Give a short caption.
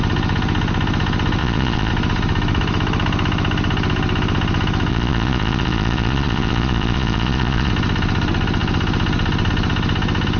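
Kubota NS80 diesel engine of an irrigation water pump running steadily.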